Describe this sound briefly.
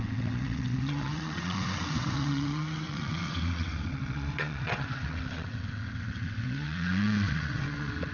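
Engine running, its pitch rising and falling over and over like repeated revving.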